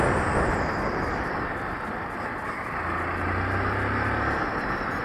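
Honda CG 160 Titan single-cylinder motorcycle riding along a street: wind rush on the microphone over the engine's drone, with a steadier low hum from about three to four and a half seconds in.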